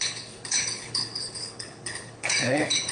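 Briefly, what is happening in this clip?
A utensil stirring a thick sour cream sauce in a bowl, clinking and scraping against the bowl in a quick, irregular run of clicks.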